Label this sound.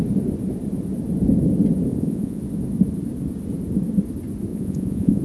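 thunder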